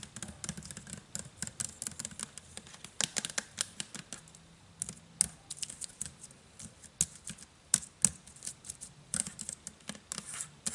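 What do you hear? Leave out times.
Fingernails scratching and tapping on a plastic trigger-spray bottle of KH-7 stain remover: irregular runs of crisp clicks and scrapes, with brief pauses between runs.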